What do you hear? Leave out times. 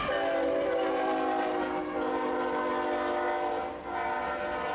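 Freight locomotive's multi-chime air horn sounding a series of blasts as the train approaches.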